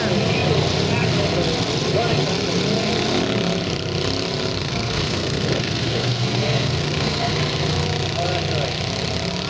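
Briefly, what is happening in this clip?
Several demolition-derby cars' engines running and revving together, with a crowd's voices mixed in. The sound is a steady, dense din.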